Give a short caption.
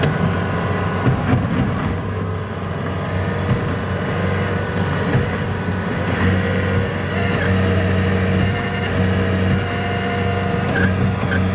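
Kubota combine harvester's diesel engine running steadily under load.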